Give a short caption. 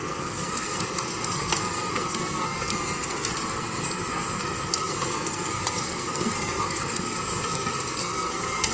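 Kobelco hydraulic excavator's diesel engine running steadily, with scattered sharp clicks over the constant machine noise.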